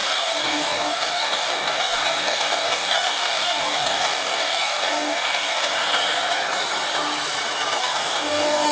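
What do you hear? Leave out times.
CNC router spindle running at speed while its bit carves a scroll pattern into a wooden board: a steady whining hiss that holds level throughout.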